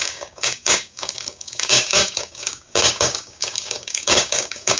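Gift wrapping paper crinkling and rustling in a string of irregular crackles as hands pick carefully at the taped paper.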